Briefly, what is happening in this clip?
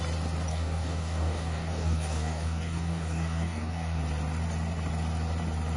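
Komatsu D51 bulldozer's diesel engine running steadily under load, its pitch dipping and recovering now and then as it pushes soil, with a few short clanks.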